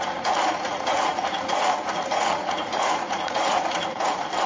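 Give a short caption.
Rhodes 7-inch metal shaper running, its ram stroking back and forth as the tool cuts the cast-aluminum workpiece.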